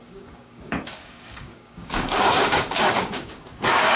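A picked door lock giving a click about a second in, then the noise of the door being worked open, which gets much louder near the end.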